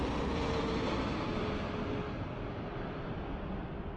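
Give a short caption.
Aeroflot Boeing 777-300ER's GE90 turbofan engines on landing approach.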